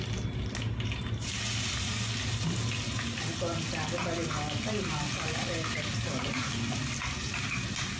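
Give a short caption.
Seeds and curry leaves frying in hot oil in a steel pan: a steady sizzle broken by sharp pops and crackles.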